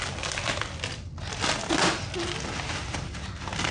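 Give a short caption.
Plastic wrapping and packing tape on a parcel being handled and peeled off, crinkling and rustling in irregular bursts.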